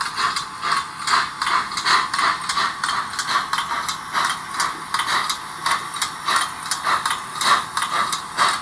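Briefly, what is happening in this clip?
Sound decoder of a Roco H0 DR class 93 model steam locomotive (ESU LokSound V5 micro) playing steady exhaust chuffs that come further apart as the engine slows.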